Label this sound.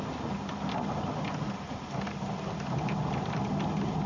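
thunder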